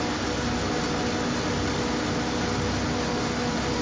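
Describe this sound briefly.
Two-stage plastic granulation line running: a loud, steady machine noise with a constant hum in it.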